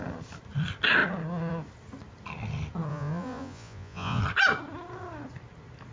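English bulldog puppy growling in about four short bouts, the pitch bending up and down, the loudest near the end, as it wrestles and tugs at its plush bed with its mouth.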